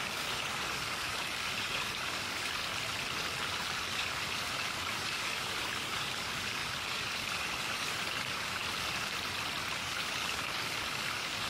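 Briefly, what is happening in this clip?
River water flowing steadily, a constant even rushing, with a few faint clicks now and then.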